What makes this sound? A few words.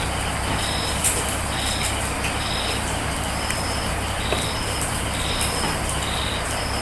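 insect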